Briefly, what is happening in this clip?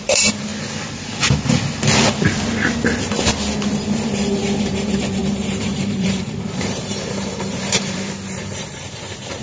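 Metal clinks and taps as the motorcycle cylinder block and its oiling tool are handled over the crankcase.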